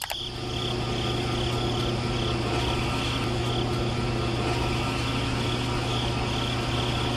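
A rocker switch clicks on about half a second in, then the small electric motor of a miniature model concrete mixer starts and runs with a steady hum, turning the drum.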